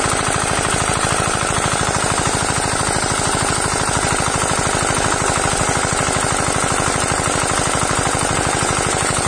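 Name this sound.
water pump engine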